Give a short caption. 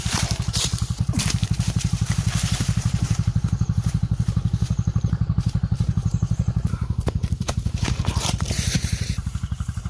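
A steady low hum throughout.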